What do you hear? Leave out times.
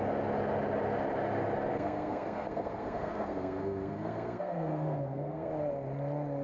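Lada Niva engines revving hard under load as the wheels spin in mud.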